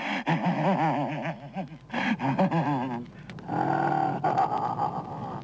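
A voice crying out in long, wordless, wavering wails, then one cry held at a steadier pitch from about three and a half seconds in.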